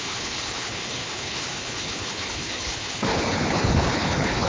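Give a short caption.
A steady rushing noise that changes abruptly several times as one stretch gives way to the next.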